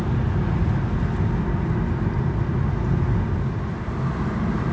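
Steady low road and engine noise of a moving car, heard from inside its cabin.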